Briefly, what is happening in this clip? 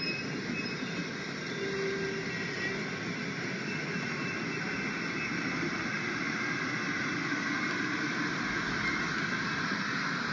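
Train running steadily past, a continuous even rolling noise with faint steady tones above it.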